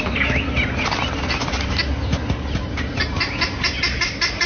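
Birds calling: scattered chirps at first, then from about three seconds in a fast run of repeated calls, about five a second, growing louder.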